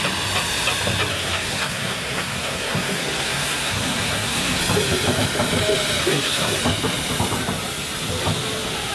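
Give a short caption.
Steam road roller on the move.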